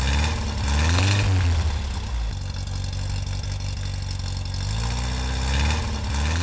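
A vehicle engine is revved up, settles back to a steady idle, then is revved up again near the end.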